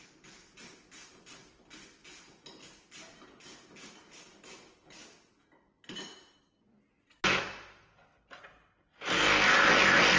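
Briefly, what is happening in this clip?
Workshop tool sounds: two sharp knocks.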